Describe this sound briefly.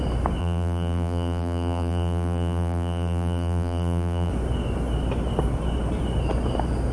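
Night insects, crickets, chirping.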